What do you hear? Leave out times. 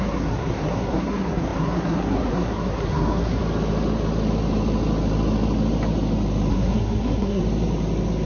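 JCB 3DX backhoe loader's diesel engine running steadily while the backhoe arm digs into the hillside soil.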